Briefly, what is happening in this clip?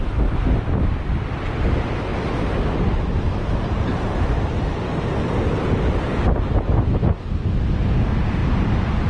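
Ocean surf breaking and washing over a rock shelf, with wind buffeting the microphone.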